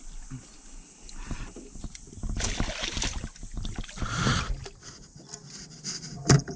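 A large carp thrashing and splashing at the surface beside a boat as it is being landed, with rushes of splashing between about two and a half and four and a half seconds in. A single sharp knock comes near the end.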